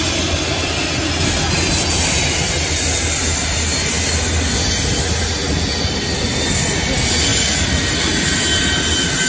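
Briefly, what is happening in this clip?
Jet trainers, among them Aero L-39 Albatros, taxiing past with a steady turbine whine over a loud rush of engine noise. The whine slides down in pitch a few times as jets go by.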